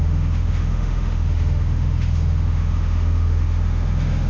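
A fishing boat's engine running steadily, an even low drone. A few faint clicks sound over it.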